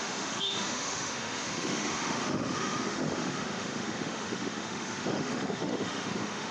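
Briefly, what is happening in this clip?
Auto-rickshaw running through city traffic, heard from inside its open cabin: a steady engine and road noise mixed with the surrounding traffic.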